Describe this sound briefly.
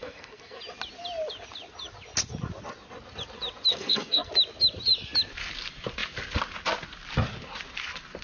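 A brood of baby poultry peeping: many rapid, high, short chirps.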